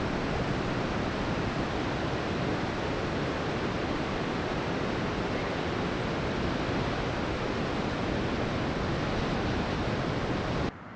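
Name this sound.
ocean surf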